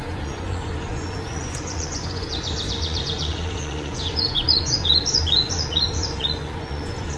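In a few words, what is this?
bird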